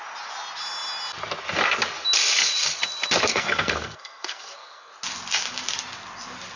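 Plastic food containers and plastic wrapping being handled: a run of short clattering and crinkling sounds, louder in the middle, that stops briefly about four seconds in and comes back more faintly.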